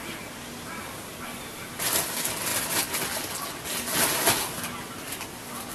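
Rustling and crinkling as a disposable diaper and its plastic packaging are handled, in irregular bursts from about two seconds in until near the end.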